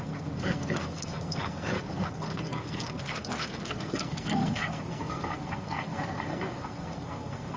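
A golden retriever and a pit bull growling low and steadily while they pull against each other on a small rubber tug toy. Scattered sharp clicks and scuffs in the first half.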